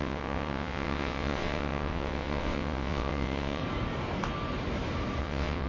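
Steady, dense mechanical noise of a large machine running, with a faint whine that comes and goes and one sharp click about four and a half seconds in.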